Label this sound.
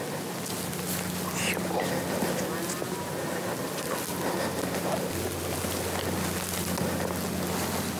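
deer grunt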